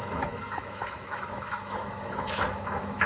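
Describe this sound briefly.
A quick series of about eight sharp knocks.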